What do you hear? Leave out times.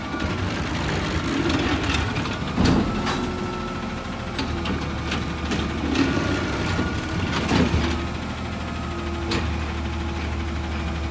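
Natural-gas Autocar ACX garbage truck with a McNeilus ZR side-loader body driving up to the camera.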